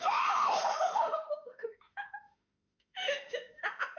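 A loud, rough noise lasting about a second and a half as the lift goes wrong, followed near the end by bursts of laughter.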